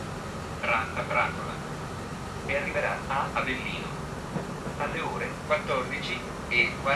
Benevento, Italy - train announcement
The recording was made on the train between Benevento and Avelino, a rail line that was shut down in October 2012.